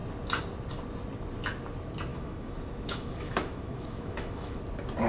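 Close-miked chewing of fried, breaded food: short crunches about a second apart, with a quicker run of them near the end.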